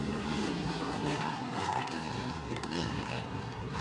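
Several motocross race engines running and revving on the track, a loud continuous drone whose pitch rises and falls.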